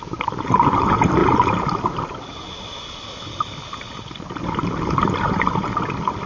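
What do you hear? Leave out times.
Scuba diver breathing through a regulator underwater: a short hissing inhale.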